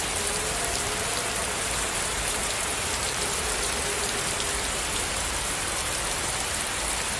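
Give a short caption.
Steady rain falling against a window pane: an even, unbroken hiss with a low rumble underneath.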